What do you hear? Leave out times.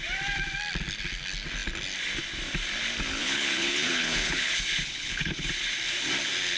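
Motocross dirt bike engine revving up and falling off again and again as the rider accelerates and backs off around the track, heard from a helmet camera with wind rushing over the microphone. Sharp thuds from bumps and landings break in now and then.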